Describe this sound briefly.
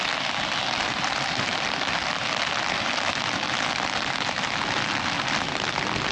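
Rain falling on an umbrella overhead: a dense, steady spatter of drops.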